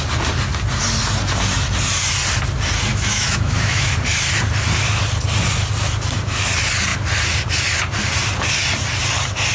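Sponge scrubbing oil into weathered wooden deck planks: irregular, rough back-and-forth rubbing strokes over a steady low hum.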